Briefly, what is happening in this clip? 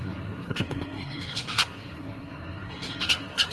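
Crimson-bellied conures calling: a running series of short, sharp chirps and squawks, coming in quick clusters at times, over a low steady hum.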